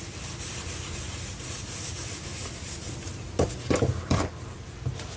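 A blending brush rubbing ink onto watercolour paper makes a faint, soft scratching. About three and a half seconds in come three sharp knocks in quick succession as the brush is set down on the work surface.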